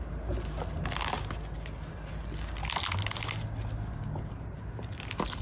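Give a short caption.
A new hardcover book being opened and bent back for the first time: its glued spine crackles and the stiff new pages rustle and flick as they are fanned through, in scattered bursts of crackling.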